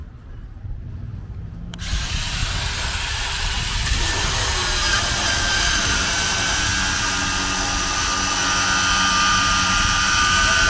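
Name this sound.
angle grinder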